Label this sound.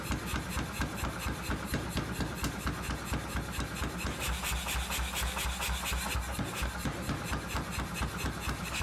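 power hammer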